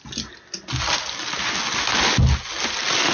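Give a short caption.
Bubble wrap and plastic bag packaging crinkling and rustling as it is pulled apart and away by hand.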